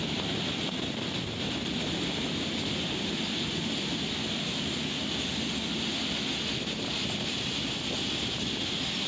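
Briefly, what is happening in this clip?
Train passing close by: a loud, steady rush and rumble of wheels on rails that holds at an even level.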